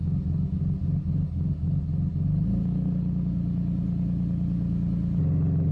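Infiniti G35's 3.5-litre V6 idling at about 1,000 rpm with an uneven, lopey beat, as if it has cams. The rough idle comes from an air leak after a throttle body spacer install. It is choppy for the first half and runs steadier from about halfway through.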